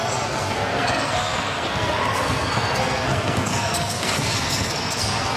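Game sounds from a youth basketball game in a large gym: a basketball bouncing on the wooden court, players' shoes on the floor, and scattered children's voices, all echoing in the hall.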